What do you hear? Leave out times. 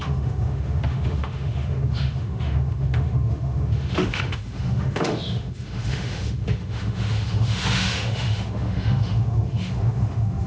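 Crimped metal pastry cutter scraping through dough onto a wooden board, with dough handled and rubbed on the board.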